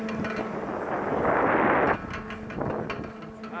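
Chairlift with a steady low hum from its running machinery as the chair moves off. About one and a half seconds in, a loud rush of noise on the microphone builds briefly and cuts off sharply.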